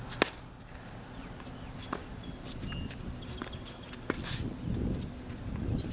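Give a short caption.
Tennis rally.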